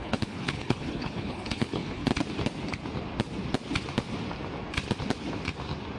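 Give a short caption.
A fireworks barrage.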